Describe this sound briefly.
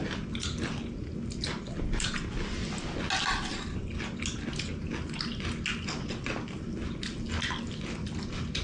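People chewing and biting food close to the microphone: many short, irregular crunching clicks.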